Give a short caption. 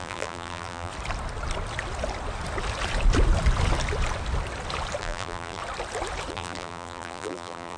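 Waterfront ambience: choppy water lapping below the pier, with gusts of wind on the microphone.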